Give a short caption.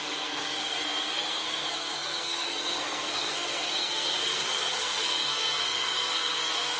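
Two multirotor drones hovering, their electric motors and propellers making a steady whirring buzz, several overlapping tones drifting slightly in pitch as they hold position.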